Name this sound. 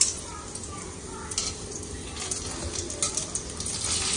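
frying pan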